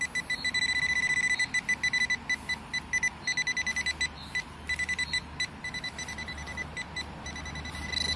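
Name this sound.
pinpointer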